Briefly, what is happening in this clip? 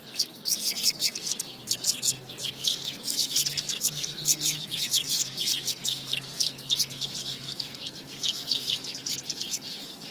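Sparrows chirping: a dense, unbroken chatter of short, high chirps, several overlapping at once, with brief lulls.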